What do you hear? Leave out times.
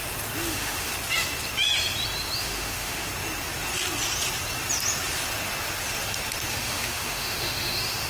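Outdoor ambience: a steady low rumble under a faint, steady high tone, with short high chirping calls that fall in pitch, heard now and then in small clusters.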